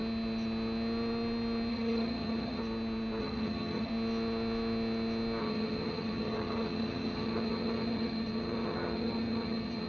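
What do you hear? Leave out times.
HobbyZone Champ RC plane's small electric motor and propeller running steadily in flight, a loud drone at a nearly constant pitch that wavers slightly, heard close up from a camera mounted on the airframe.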